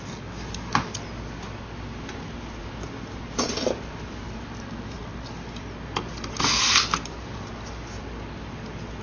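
Handling noise of a plastic computer mouse and small screws on a silicone work mat: a few light clicks, then two short scraping rustles about three and six seconds in, the second longer, over a steady low hum.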